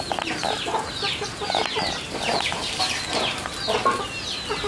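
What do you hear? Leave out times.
Chickens clucking.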